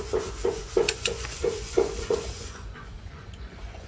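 Metal ladle scraping against a pot of boiling soup in short strokes, about three a second, each with a faint metallic ring; the strokes stop about two and a half seconds in.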